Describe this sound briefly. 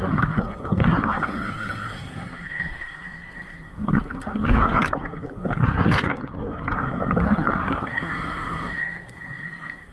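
Scuba diver breathing through a regulator, heard underwater through a GoPro's waterproof housing: a steady hiss of inhaled air, broken several times by a loud rush of exhaled bubbles.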